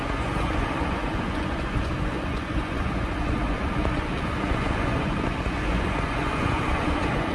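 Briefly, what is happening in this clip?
Mercedes-Benz 1417 truck's freshly overhauled diesel engine running steadily under way in fifth gear, heard from inside the cab together with road noise.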